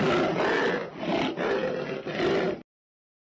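Lion roaring: one long, rough roar that swells and dips several times and cuts off about two and a half seconds in.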